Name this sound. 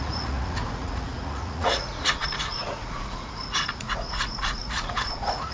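antenna parts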